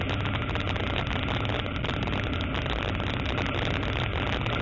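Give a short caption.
Hillclimb truck's engine with sharp throttle strokes.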